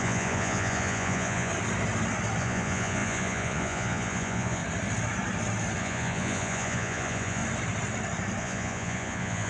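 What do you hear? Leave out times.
Combine harvester cutting wheat as it drives past: the steady run of its diesel engine and threshing machinery.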